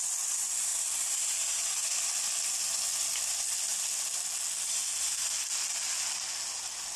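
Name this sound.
frying batter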